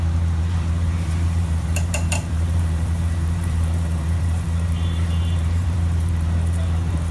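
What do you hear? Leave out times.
Steady, loud low mechanical hum, like a motor or engine running.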